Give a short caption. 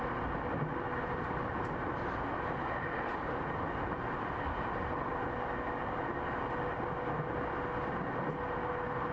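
JR East E231 series 3000 electric train heard from inside the car, running at steady speed. A continuous rumble of wheels on rail lies under a steady hum, with a few faint clicks.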